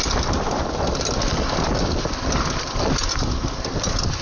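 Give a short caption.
Mountain bike rolling fast down a dirt trail.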